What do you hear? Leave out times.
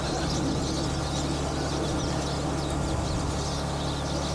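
Pine siskins twittering, a steady stream of short high chirps, over a steady low hum.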